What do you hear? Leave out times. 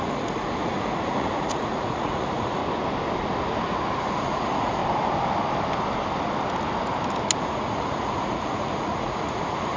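Steady rushing of a whitewater river below, with a few faint sharp clicks of metal climbing gear (carabiners on a quickdraw) being handled.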